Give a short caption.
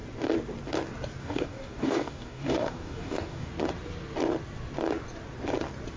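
Close-miked chewing of crunchy fried fast food, mukbang style.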